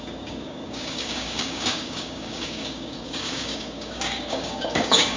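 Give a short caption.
Rummaging in an open refrigerator: plastic produce bags rustling and items knocking against the shelves, in several separate bursts.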